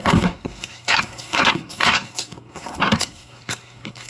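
Irregular rustling and bumping handling noises, about eight short scuffs spread across the few seconds, as something held close is turned over and looked at.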